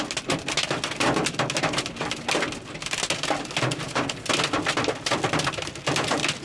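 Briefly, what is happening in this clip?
Heavy rain drumming on a car's windshield and roof, heard from inside the cabin as a dense, steady patter with no let-up.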